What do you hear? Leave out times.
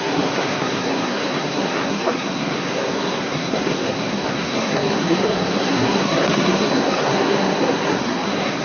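Steady rushing beach ambience of surf and wind.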